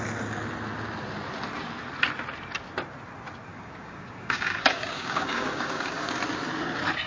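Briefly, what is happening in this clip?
Skateboard wheels rolling on asphalt, broken by several sharp clacks of the board hitting the ground.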